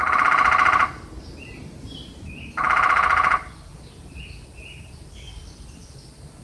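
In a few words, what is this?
woodpecker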